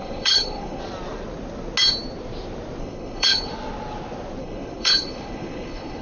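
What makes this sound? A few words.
metal clink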